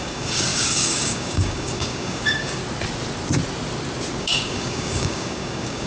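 Hands pressing and patting soft biscuit dough together on a floured silicone pastry mat: a soft rustle of flour and dough, then a few separate sharp pats and taps, the loudest about four and a half seconds in.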